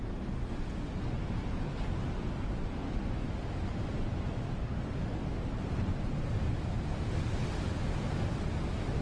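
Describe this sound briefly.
Atlantic surf breaking over rocks: a loud, continuous rush of churning water that swells several times as waves break and wash back.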